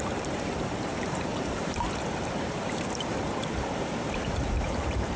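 Shallow mountain stream running over rocks: a steady rush of water with a few faint ticks and trickles.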